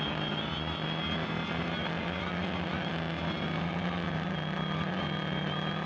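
DJI Phantom quadcopter's motors and propellers running in flight: a steady loud buzz with a high whine that wavers slightly in pitch, picked up by the camera on the drone.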